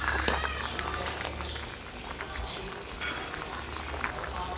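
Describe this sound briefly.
Pot of beef soup bubbling at a rolling boil, with a metal ladle stirring through it and a few sharp knocks.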